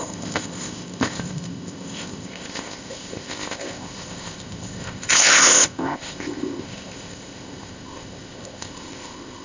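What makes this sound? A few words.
adhesive tape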